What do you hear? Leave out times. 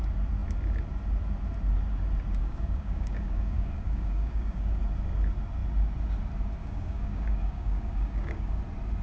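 Singer 111W153 walking-foot sewing machine's electric motor running with a steady hum, with irregular light clicks from the machine's mechanism.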